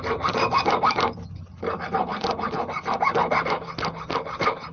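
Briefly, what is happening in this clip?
Saw file rasping back and forth across a 3 mm brass rod in quick short strokes.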